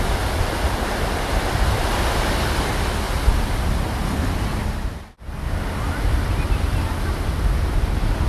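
Sea surf washing steadily against a rocky shore, with wind rumbling on the microphone. The sound cuts out abruptly for a moment about halfway through, then resumes the same.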